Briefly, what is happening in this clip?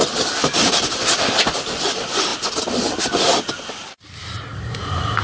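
A sticker being pressed and smoothed onto a board by hand: faint crackling and scratching of the paper under the fingers.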